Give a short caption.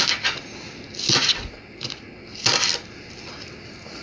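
Kitchen knife slicing a green onion on a plastic cutting board.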